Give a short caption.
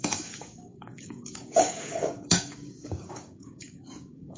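A metal spoon clinking and scraping against a ceramic bowl of rice during a meal. The clinks are sharp and irregular, a few of them louder than the rest.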